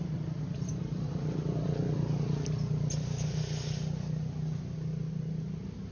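A steady low engine hum, with a few brief high clicks and a short hiss about three seconds in.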